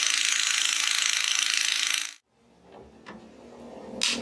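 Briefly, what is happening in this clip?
Bench drill press running with a steady motor hum and a loud hiss as its twist bit bores through a plywood disc.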